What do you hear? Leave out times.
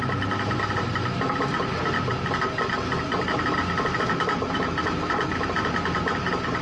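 Street stock race car's engine running, heard from inside the caged cockpit, its pitch rising and falling a little as the car circulates. A steady high whine runs alongside it.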